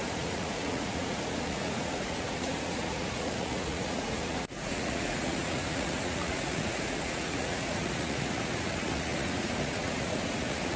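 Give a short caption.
Steady rush of a flooded, muddy river.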